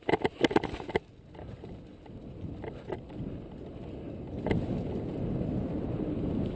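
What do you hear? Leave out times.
Mountain bike riding fast over a cross-country course, with wind rushing on the microphone and tyre rumble.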